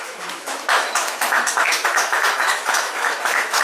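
Applause from a small audience: a quick run of hand claps starts about a second in and goes on steadily.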